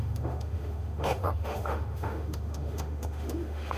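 A kitten eating off a tiled floor: a scatter of short clicks and crunches of chewing, busiest about a second in, over a steady low hum.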